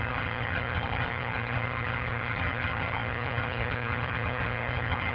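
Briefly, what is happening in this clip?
Steady low electrical hum with a faint hiss underneath, the background noise of the recording. Nothing else stands out.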